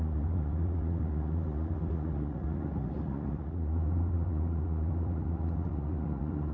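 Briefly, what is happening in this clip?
Steady drone inside a Boeing 737's cabin in flight: the low hum of the jet engines mixed with the rush of airflow past the fuselage.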